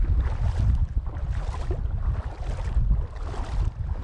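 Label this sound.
wading footsteps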